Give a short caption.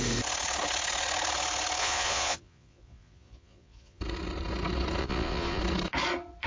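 Sandpaper strip held against a wooden dowel spinning on a wood lathe: a steady sanding hiss over the lathe's hum.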